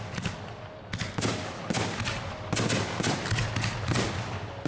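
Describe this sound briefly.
Fireworks display.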